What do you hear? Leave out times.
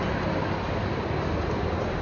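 Steady rush of a shallow river flowing over rocks.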